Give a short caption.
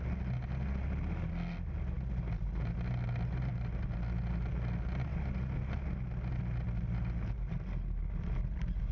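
ATV engine running, heard close from the quad that carries the camera: a steady deep note whose pitch steps up and down as the throttle changes on a slow crawl.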